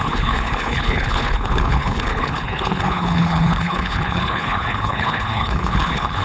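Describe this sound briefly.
TM 125 cc two-stroke KZ2 shifter kart engine heard onboard at race pace, its pitch repeatedly rising and falling as it revs up and is shifted or backed off through corners, over a constant low rumble.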